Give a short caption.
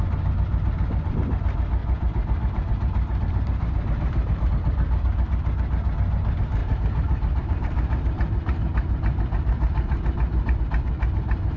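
An engine running steadily at idle, with a fast, even putter.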